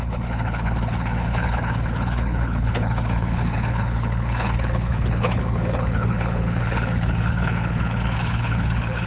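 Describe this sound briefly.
JCB 8032 ZTS mini excavator's diesel engine running steadily as the machine travels on its rubber tracks.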